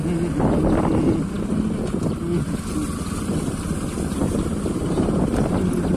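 Wind buffeting the microphone on a moving motorcycle, over the steady running of a Bajaj Pulsar NS200's single-cylinder engine.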